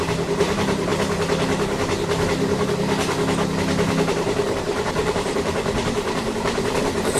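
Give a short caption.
Train running: a steady engine drone with rail and wheel noise and a constant hum, unchanging throughout.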